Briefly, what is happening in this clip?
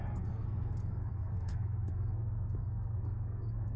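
A dog moving about and settling down to lie.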